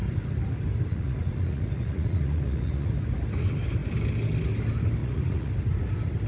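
Steady low engine rumble, with a faint higher hiss for about a second and a half around three and a half seconds in.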